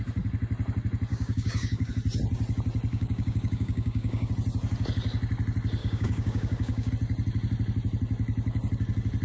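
Small engine of a yellow snow-plowing machine idling steadily, with an even, rapid pulse. A brief thump sounds right at the start.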